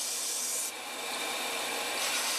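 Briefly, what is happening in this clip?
Belt sander running with a gunstock's recoil pad pressed against the belt: a loud, steady abrasive grinding over the motor's hum.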